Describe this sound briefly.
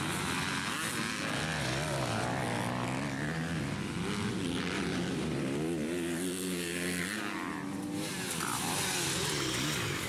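250-class motocross dirt bike engines racing, several at once, revving up and falling back over and over as the riders accelerate out of corners and shift.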